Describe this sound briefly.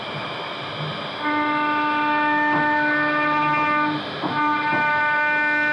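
CNC router carving a wooden panel with a ball-nose bit.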